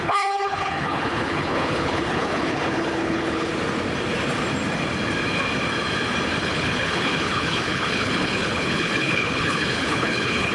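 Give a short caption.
Container freight train behind an ÖBB class 1116 Taurus electric locomotive rolling steadily past, wheels running over the rails, with a steady high-pitched squealing from the wagons' wheels.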